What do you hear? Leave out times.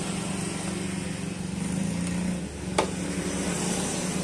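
Honda Vario 125 scooter engine running, with a rough sound from the CVT area.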